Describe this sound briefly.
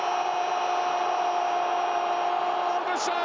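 A Spanish-language football commentator's drawn-out goal cry, "gol" held on a single note over a cheering stadium crowd.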